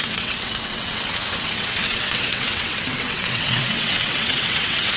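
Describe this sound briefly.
Slices of loin bacon sizzling steadily on a hot ridged grill pan as more slices are laid down.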